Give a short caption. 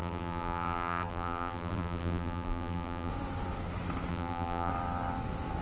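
BMW R1200 GS Adventure's boxer twin under hard acceleration on the highway.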